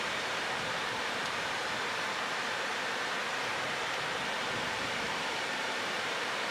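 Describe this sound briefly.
Steady rushing airflow noise on the flight deck of a Boeing 737 on final approach in landing configuration, gear down and flaps at 30.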